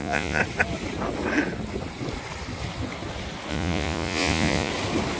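Lake Erie waves washing against the rock blocks of a breakwall, with wind buffeting the microphone; a louder wave hisses in about four seconds in.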